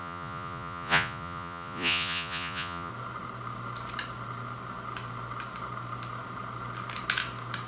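Fingers picking at the plastic shrink wrap on a sealed vinyl LP jacket, giving scattered sharp clicks and crinkles in short clusters, the loudest a single click about a second in.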